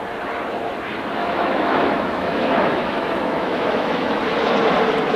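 Boeing 777-9 airliner's two GE9X turbofan engines during a low display pass overhead: a steady rushing jet noise with a faint held tone that drifts slightly lower, growing louder about one and a half seconds in.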